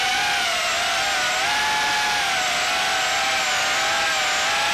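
FPV quadcopter's electric motors and propellers whining, a loud buzzing made of several close pitches that waver up and down together.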